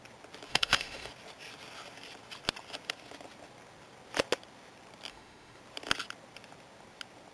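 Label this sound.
clicks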